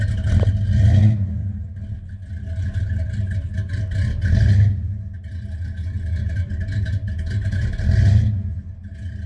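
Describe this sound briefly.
A 1978 Ford pickup's engine, fitted with a big camshaft, starting cold.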